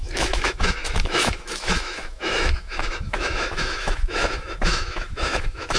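A runner breathing hard in a quick, even rhythm of about three a second while running, with footfalls on the forest floor.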